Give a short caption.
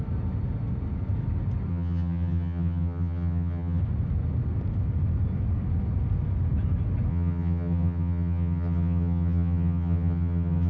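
Steady low rumble of engine and airflow noise inside the cabin of an Airbus A319 on final approach, with a few faint steady tones over it.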